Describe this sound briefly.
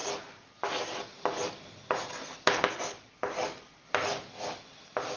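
Chalk scratching on a blackboard as lines and rings are drawn.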